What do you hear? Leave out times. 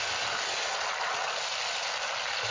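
Spiced food frying: a steady sizzle.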